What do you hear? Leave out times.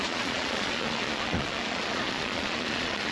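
Steady rain falling, an even hiss.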